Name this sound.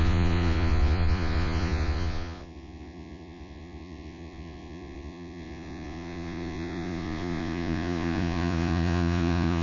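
truck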